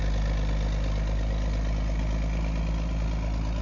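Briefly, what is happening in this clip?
Caterpillar D6D bulldozer's six-cylinder diesel engine running steadily under load as the dozer pushes wet clay.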